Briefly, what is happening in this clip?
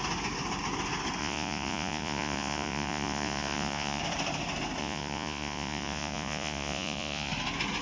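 Massey Ferguson 240 tractor's three-cylinder diesel engine running steadily under load through a straight vertical exhaust, together with its front-mounted reaper cutting standing wheat.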